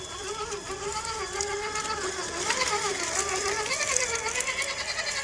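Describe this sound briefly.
Electric motor and drivetrain of an RC scale crawler truck whining as it crawls over sand and reeds, the pitch rising and falling with the throttle.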